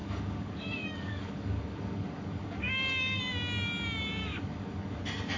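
A cat meowing three times: a call at the start, a short one about half a second in, and a longer one a little past halfway. Each call dips slightly in pitch as it goes.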